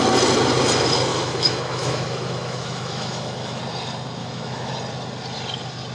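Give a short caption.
Intermodal freight train cars loaded with containers and highway trailers rolling past, steel wheels rumbling and clattering on the rails.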